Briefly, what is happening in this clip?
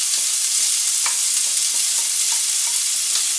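Chopped onion sizzling in hot coconut oil in a stainless steel pan while being stirred with a spatula.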